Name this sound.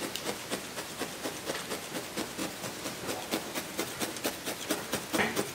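felting needle tool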